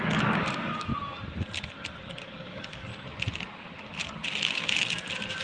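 Plastic diaper-pack wrapping crinkling and rustling as it is handled, with many small crackles. It is louder about half a second in and again near the end.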